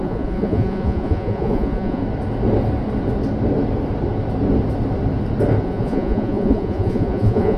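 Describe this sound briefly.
Marine Liner electric multiple-unit train (JR Shikoku 5000 series leading, with 223 series 5000 cars) running at speed, heard from inside the leading car: a steady rumble of wheels on rail. Now and then the wheels click sharply over rail joints.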